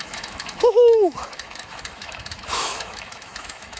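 A cyclist's short groan of effort, falling in pitch, about a second in, while climbing a steep hill, over the low steady noise of the ride.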